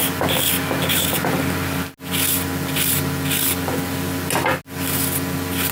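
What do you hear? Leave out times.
Small fruit knives, one of them serrated, slicing through crisp peeled apple on a wooden cutting board.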